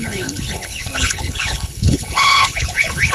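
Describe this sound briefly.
A flock of domestic geese calling: many short honks and chatter.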